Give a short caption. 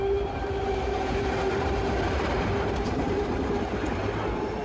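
Light rail train passing close by: a steady rumble of wheels on rail with a sustained humming tone.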